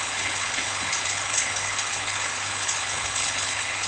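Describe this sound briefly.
Steady hiss with a low hum from a vacuum pump drawing down a bagged carbon-fibre layup, with scattered light crackles of the plastic bagging film as it is pressed down by hand.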